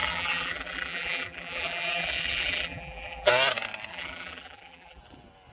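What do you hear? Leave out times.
KTM 65 two-stroke motocross bike revving as it rides past.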